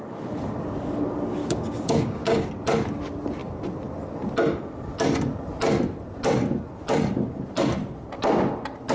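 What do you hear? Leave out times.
Hammer driving nails into wooden roof rafters.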